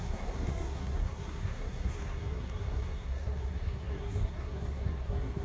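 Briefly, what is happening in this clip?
Steady low rumble of city vehicle noise, with a constant droning hum running under it and a few faint clicks.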